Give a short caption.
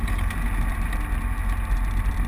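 Land Rover Defender driving off-road along a rough lane.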